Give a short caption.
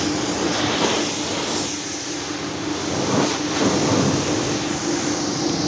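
High-pressure washer spraying a jet of water onto a vehicle's body: a steady hiss of spray over the continuous hum of the washer's motor-driven pump.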